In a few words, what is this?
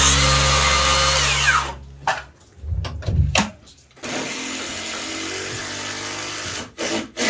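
circular saw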